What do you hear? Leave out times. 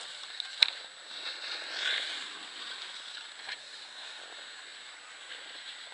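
A rider sliding and scraping over packed, tracked snow.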